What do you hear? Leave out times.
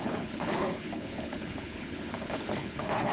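Small plastic Lego vehicle, the Power Miners Stone Chopper, pushed and rolled by hand across a whiteboard, its plastic wheels and blade scraping and rattling. The noise swells several times as it is run back and forth, with sharp plastic clicks in between.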